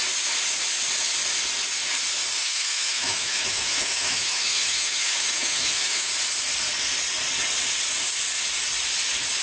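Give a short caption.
Hypertherm Powermax 30 plasma cutter's arc hissing steadily as the torch cuts through a steel bracket.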